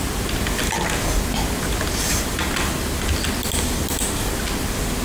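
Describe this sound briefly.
Scattered clicks from a computer keyboard and mouse, irregularly spaced and often in quick pairs, over a faint steady hiss.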